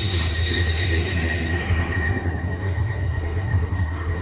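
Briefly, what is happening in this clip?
GE diesel-electric locomotive No. 4023 idling, a steady low engine drone with a thin steady high whine over it.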